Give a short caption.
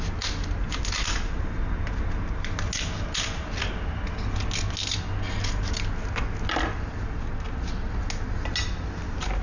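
Kitchen scissors snipping through the shells of Alaskan king crab legs: a quick series of sharp snips at uneven intervals.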